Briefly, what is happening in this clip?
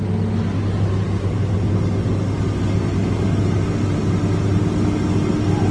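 Philips HD9255/90 air fryer running: its fan motor gives a steady hum over an even rush of air.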